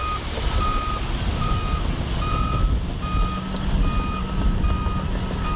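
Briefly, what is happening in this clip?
A dump truck's reversing alarm beeping steadily over its diesel engine running.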